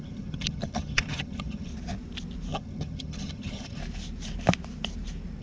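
Bombardier Flexity Outlook tram standing at a stop, its on-board equipment giving a steady low hum, with scattered light clicks and ticks over it and one sharper click about three-quarters of the way through.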